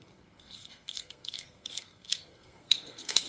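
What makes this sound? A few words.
metal parts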